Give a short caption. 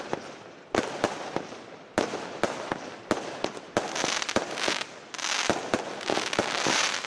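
Lesli Vuurwerk 'Leo' fireworks cake firing shot after shot.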